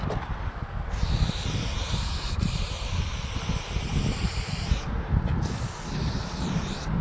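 Aerosol spray paint can hissing in about three long bursts of one to a few seconds each, with short breaks between, as a black outline is sprayed. A steady low rumble runs underneath.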